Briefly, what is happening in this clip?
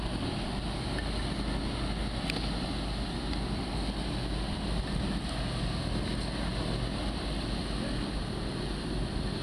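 Griffon 12000TD hovercraft running up on its air cushion and slowly manoeuvring on the pad: steady, loud noise of its diesel engines, lift fans and twin ducted propellers.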